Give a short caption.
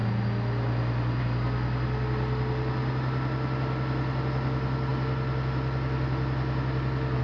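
Heavy diesel engine, such as a self-propelled modular transporter's power pack, running steadily as a constant hum; its note shifts to a different pitch a few times.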